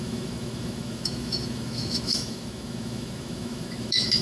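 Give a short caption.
Steel parts of a single-spring mechanical seal clinking against each other as they are handled, with the coil spring being fitted onto the seal sleeve. About ten sharp metallic clinks with a short ring, irregularly spaced.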